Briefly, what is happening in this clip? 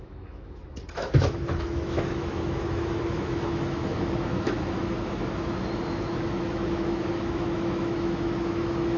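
Sliding doors of a Siemens Desiro RABe 514 commuter train: a sharp knock as they open.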